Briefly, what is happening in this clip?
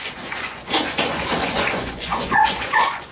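Young Rottweiler puppies whimpering in short, high squeaks, some falling in pitch.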